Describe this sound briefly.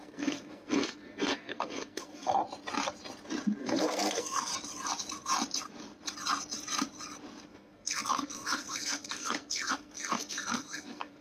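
Hard, frost-covered freezer ice being bitten and chewed: a dense, rapid run of crunches and crackles in clusters, with short lulls between bites. A faint steady hum lies beneath.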